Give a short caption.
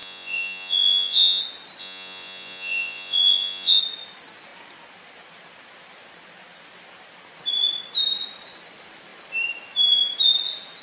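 Caboclinho, a Brazilian Sporophila seedeater, singing.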